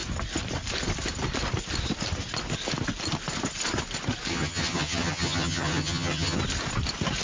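A horse's hooves clopping on a dry, rocky dirt trail as it walks uphill, an uneven run of knocks with no let-up.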